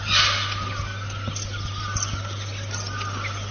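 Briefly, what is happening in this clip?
Birds calling and chirping, with one short phrase repeated over and over and higher chirps above it. A steady low hum runs underneath.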